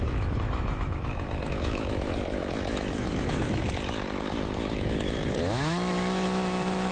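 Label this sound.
chainsaw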